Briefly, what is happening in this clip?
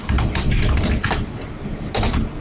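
Computer keyboard being typed.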